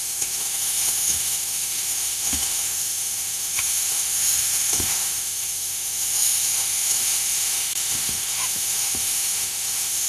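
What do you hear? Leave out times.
Termite mushrooms and eggs sizzling in hot lard in a nonstick pan: a steady high hiss.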